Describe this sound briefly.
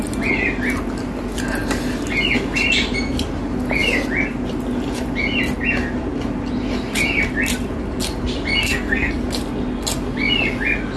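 Close-up eating sounds: wet chewing and lip-smacking of a mouthful of rice and curry.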